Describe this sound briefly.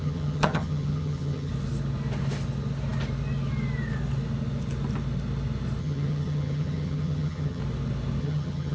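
A steady low mechanical hum, like a motor or engine running.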